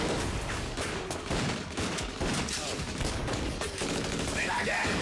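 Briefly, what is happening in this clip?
Rapid gunfire, shots following close on one another.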